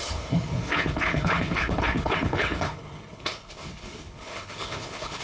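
Shampoo lather being worked by hand: a run of about eight rhythmic rubbing strokes, about four a second, then after a short pause a faster, fainter, steady scrubbing of the foamy scalp.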